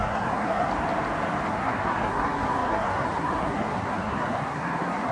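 Steady outdoor ambient noise, an even rushing hiss with no clear tones or events.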